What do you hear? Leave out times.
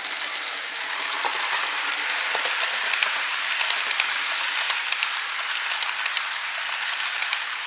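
HO-gauge model trains running on the layout.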